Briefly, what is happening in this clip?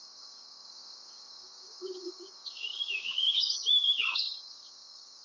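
Warbling vireo singing.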